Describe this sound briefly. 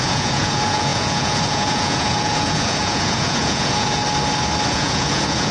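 Pet food pellet extruder line running: steady machinery and motor noise with a steady whine over it.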